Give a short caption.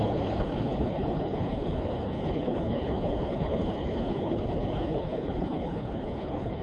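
Big ocean waves breaking and washing over coastal rocks.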